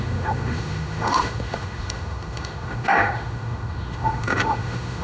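A few small wooden knocks and clicks as things are handled at a wooden chest, the loudest a single sharp knock about three seconds in, over a low steady hum.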